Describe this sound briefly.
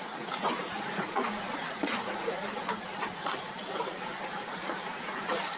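Lion feeding on a buffalo carcass: faint, irregular sharp clicks and ticks of chewing and tearing, about half a dozen, over a low hiss.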